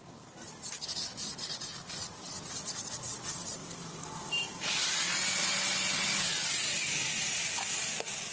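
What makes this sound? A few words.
drum brake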